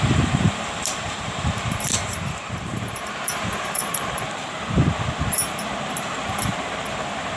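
Close handling sounds of a silk-thread-wrapped bangle and a small cutter: soft bumps near the start and again about five seconds in, with a few light clicks and ticks, over a steady hiss.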